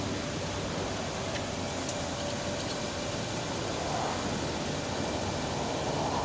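Steady running noise from a 2006 Chevrolet C4500 bucket truck as its ETI ETC35SNT aerial boom raises, with a low hum under it.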